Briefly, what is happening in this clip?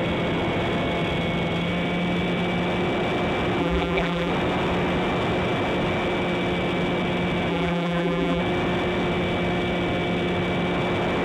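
The motor and propeller of an RC model plane run at a steady pitch, heard loud from a camera on the wing, with wind rushing over the camera.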